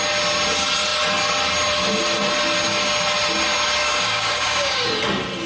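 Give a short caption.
Vacuum cleaner running steadily with a high whine as its hose nozzle sucks sanding dust and debris out of a steel car fuel tank.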